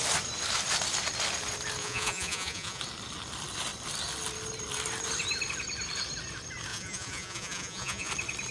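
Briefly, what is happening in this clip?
Birds calling at daybreak: repeated short trills and chirps from several birds, with a few short low notes, over a steady high-pitched buzz.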